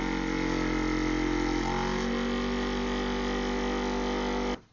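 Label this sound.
power tools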